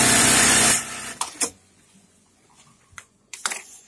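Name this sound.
sewing machine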